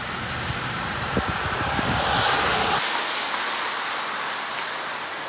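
Outdoor street ambience: wind rumbling and buffeting the microphone with irregular thumps, then, after an abrupt change about three seconds in, a steady hiss of city traffic.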